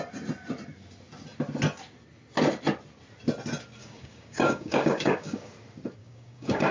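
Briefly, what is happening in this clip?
Hollow fired-clay bricks knocking and clinking against one another and on the brick floor as they are set down and laid in rows, a string of irregular sharp knocks.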